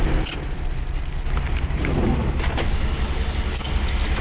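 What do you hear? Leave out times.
Rain and rushing flash-flood water heard from a vehicle, over a steady low rumble.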